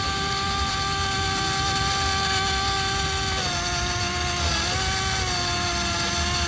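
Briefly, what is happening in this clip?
Small electric drive motor and gearbox of a toy tractor whining steadily. The pitch sags briefly several times as the motor loads up pushing the blade through the sand.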